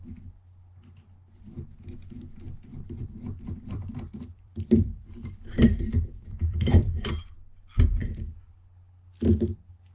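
Small metal handling sounds from taking apart a Penn Senator 114H reel: a soft rattle as a screwdriver backs out the side-plate screws, then several sharp clicks and knocks in the second half as the side plate comes off the frame and the screws are set down.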